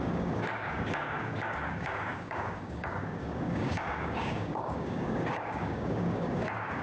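Kitchen knife cutting potatoes into cubes on a cutting board: a string of sharp knocks, roughly two a second and unevenly spaced.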